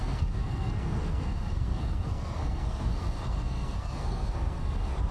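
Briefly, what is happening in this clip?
Boeing 777-200 jet engines at takeoff power, a steady low rumble with little change.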